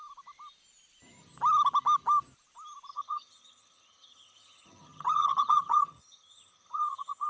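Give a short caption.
Zebra dove (perkutut) cooing.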